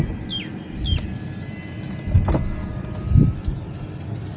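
Skoda Octavia's electric power-window motor running as a window glass travels, a faint steady whine, with a couple of dull thumps in the middle.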